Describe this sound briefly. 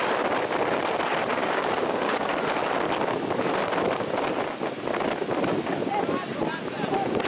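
Storm wind buffeting the microphone over rough sea surf breaking on the shore: a loud, continuous rushing roar.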